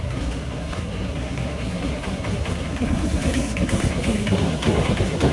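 A vehicle engine idling close by: a steady low rumble with a knocking rattle, getting a little louder about halfway through.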